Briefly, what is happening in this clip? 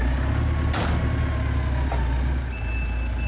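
Ingersoll Rand rough-terrain forklift with its engine running in a low rumble.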